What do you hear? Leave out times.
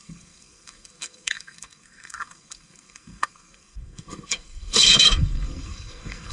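Camp cooking sounds: a utensil stirring and knocking against a pot or pan.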